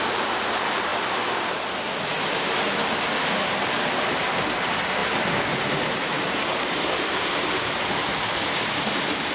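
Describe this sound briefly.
OO scale model trains running on the layout track.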